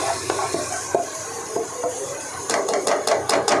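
Spatula scraping and knocking in a kadhai as grated carrots are stirred together with mawa for gajar halwa. There are scattered scrapes, and a quick run of them near the end.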